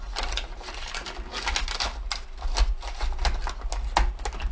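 Paperboard box and packaging handled by hand: a run of irregular light clicks, taps and scrapes as flaps and packets are moved about.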